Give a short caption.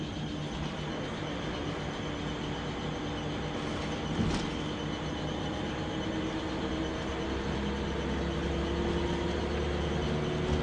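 Inside a Scania L94UB single-deck bus on the move: the rear-mounted diesel engine runs continuously, its pitch rising and falling several times as the bus pulls away and changes gear. A few short knocks and rattles come from the bus body.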